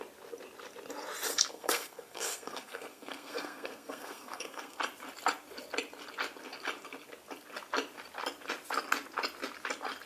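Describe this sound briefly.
Close-miked chewing of pork belly and stir-fried kimchi with rice: a steady run of small mouth clicks and smacks, with the odd light tap of chopsticks on a dish.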